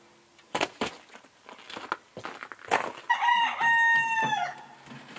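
A rooster crowing once, a long call of about a second and a half that is held level and falls off at the end. A few sharp knocks come before it.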